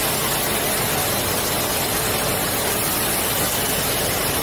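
Steady machine hum and hiss from a banana chips frying line running, with no distinct knocks or changes.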